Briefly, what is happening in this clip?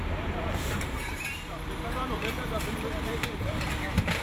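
Demolition of sheet-metal kiosks.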